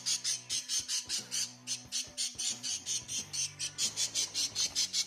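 Small caged parrots calling in a rapid, shrill, evenly repeated chatter, about five calls a second, over low sustained tones.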